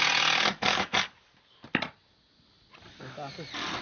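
Work noise on a corrugated steel roof: a burst of noise, then a few sharp knocks and clicks on the metal panels as they are laid and readied for screwing.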